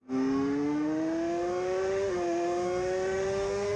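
A high-revving engine accelerating hard, its pitch climbing steadily with a brief dip a little past halfway before rising again.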